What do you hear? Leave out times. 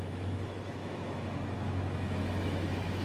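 A DSB class ME diesel-electric locomotive's two-stroke EMD V16 engine running with a strong, steady low drone as the train passes with its double-deck coaches.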